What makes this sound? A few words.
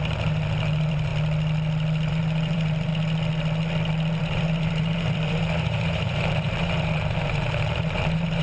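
hydroplane engine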